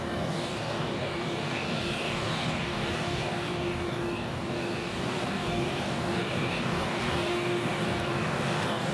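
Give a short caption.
Claas Jaguar 970 forage harvester with its MAN V8 diesel running under load while chopping sorghum, a steady whine over the engine, growing gradually louder as the machine draws near.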